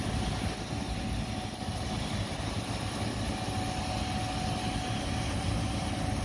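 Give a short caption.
Gleaner S67 combine running under load as it harvests soybeans: a steady engine and threshing drone with a faint steady whine over it.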